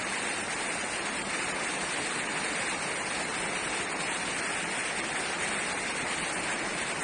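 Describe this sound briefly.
Heavy rain falling steadily: a dense, even hiss that does not let up.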